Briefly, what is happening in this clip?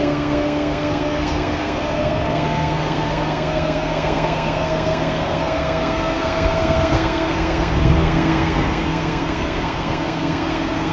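Electric commuter train running, heard from inside the carriage: a steady rumble with a motor whine of a few tones that rise slightly early on, hold.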